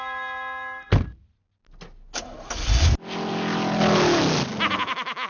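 A car engine starts and the vehicle pulls away, its pitch falling as it goes. Before that comes a long steady pitched tone, cut off by a sharp thump about a second in.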